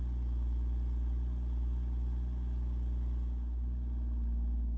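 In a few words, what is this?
car exhaust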